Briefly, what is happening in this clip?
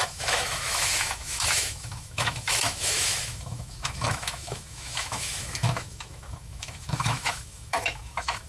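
Screwdriver working small screws out of the plastic body of a 1980s MB Bigtrak toy, with scattered light clicks, taps and plastic knocks as the parts are handled.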